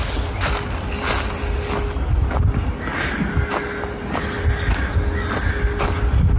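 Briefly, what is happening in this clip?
Footsteps walking on a woodland trail covered in dry fallen leaves, with a soft crunch at each step at an unhurried pace.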